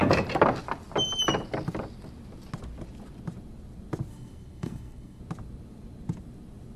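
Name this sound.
gate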